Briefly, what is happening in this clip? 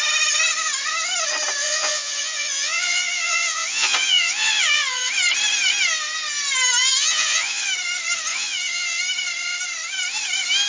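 Electric angle grinder working rusted sheet metal on the rocker panel, its motor whine wavering up and down as it is pressed into the metal and eased off.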